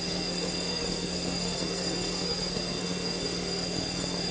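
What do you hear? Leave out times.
Steady drone of the T-28 Trojan's radial engine in flight, heard faintly over the cockpit audio feed, with an even hiss and a thin, high, steady whine over it.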